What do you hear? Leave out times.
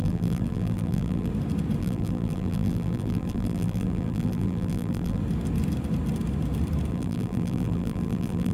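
Steady cabin noise of a jet airliner in flight, heard from inside the cabin: a low, even rumble of engines and rushing air, with a faint steady hum above it.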